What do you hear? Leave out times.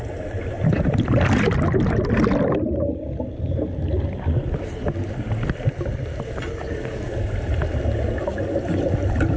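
Scuba diver breathing through a regulator, heard underwater.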